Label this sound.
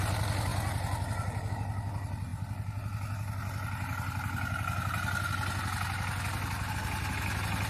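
tractor engine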